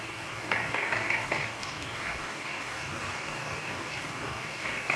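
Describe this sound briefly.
Potato wedges coated in spiced cornflour deep-frying in hot oil: a steady sizzle, with short, louder bursts of crackling several times as fresh wedges go into the oil.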